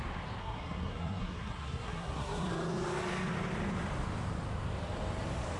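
Street traffic with a steady low road rumble. A vehicle's engine grows louder about two and a half seconds in, is loudest around three seconds, then fades with its pitch dropping slightly as it passes close by.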